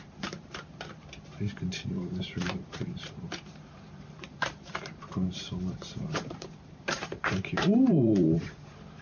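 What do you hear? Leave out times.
A deck of tarot cards being shuffled by hand: a run of quick, irregular card clicks and slaps, over a faint steady low hum.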